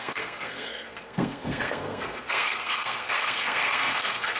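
Ice crunching and clattering in a cup as a spoon digs and stirs through it, with ice being chewed: a string of irregular clicks and crunches, the loudest near the end.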